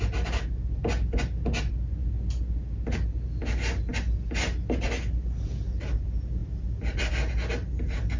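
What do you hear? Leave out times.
Soft pastel stick being dabbed and stroked over paper in many short, scratchy strokes.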